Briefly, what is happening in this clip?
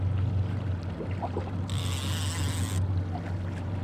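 Small fishing boat's motor running steadily at trolling speed, with water noise.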